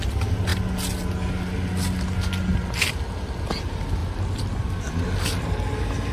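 A car engine running close by as a steady low rumble, with scattered light ticks and scrapes over it.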